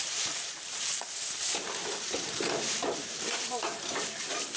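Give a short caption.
Dry leaf litter crackling and rustling under several people's feet as they shift about, with many short scattered crunches.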